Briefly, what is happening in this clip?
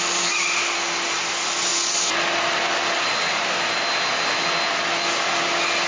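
Canister vacuum cleaner running steadily, its floor nozzle sucking up sanding dust from a sanded parquet floor, with a steady motor hum under the rush of air. A few brief knocks come through along the way.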